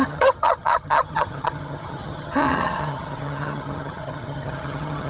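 A rider laughing in a quick run of short bursts, then a breathy sigh about two and a half seconds in, over the steady low drone of the motorcycle and wind.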